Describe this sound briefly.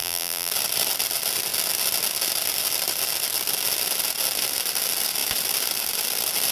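Ground fountain firework spraying sparks: a steady, loud hissing rush that holds at one level throughout.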